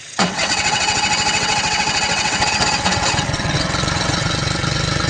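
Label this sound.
outboard motor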